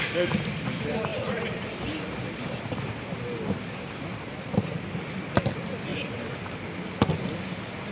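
Footballers' footsteps as a group runs a warm-up drill on grass, with the coach calling "Good" at the start and faint voices in the background. Two sharp knocks come near the end.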